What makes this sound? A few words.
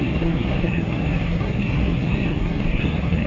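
ambience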